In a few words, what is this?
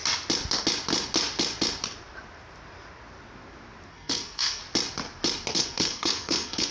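air gun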